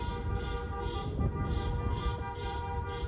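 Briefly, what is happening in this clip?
Several car horns held down at once, giving overlapping steady tones.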